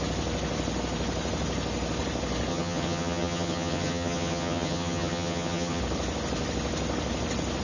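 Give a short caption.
Consul 13 kg top-load washing machine in its spin cycle, the basket full of wet towels spinning fast: a steady motor hum with a thin steady tone over it.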